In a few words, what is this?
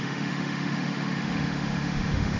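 vehicle engine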